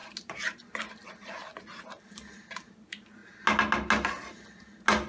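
Wooden spatula stirring a thick spinach sauce in a nonstick pan, with soft irregular scraping. About three and a half seconds in comes a quick run of loud knocks, the spatula against the pan, and near the end one more sharp knock.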